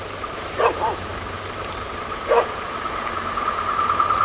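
A dog barks: a quick double bark about half a second in and a single bark about two and a half seconds in. Behind it a steady high whine grows louder near the end as a train approaches the crossing.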